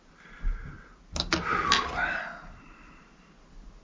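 Sharp clicks and a short rattle of a metal wire-loop sculpting tool being picked out of a plastic box: a soft knock near the start, two quick clicks about a second in, and a third half a second later.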